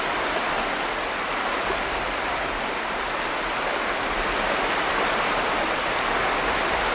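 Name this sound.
water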